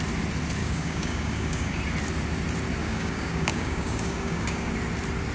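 Steady low rumble of outdoor background noise, with a single sharp click about three and a half seconds in.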